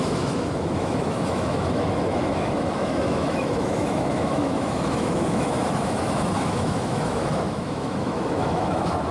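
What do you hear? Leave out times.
Autorack freight cars rolling steadily past, their steel wheels clacking and rumbling over the rails in an unbroken stream.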